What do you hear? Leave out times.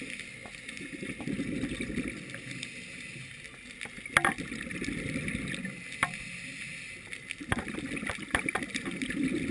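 Scuba diver's breathing through a regulator heard underwater.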